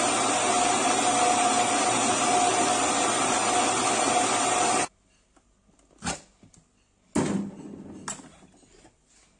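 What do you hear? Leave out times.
Countertop blender running steadily at full speed, puréeing apple and carrot.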